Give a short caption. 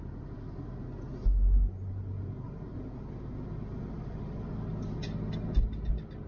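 Car driving along a narrow country road, heard from inside: a steady rumble of engine and tyres.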